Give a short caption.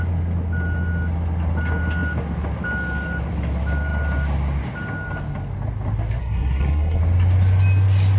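Caterpillar D10T bulldozer's V12 diesel engine running steadily.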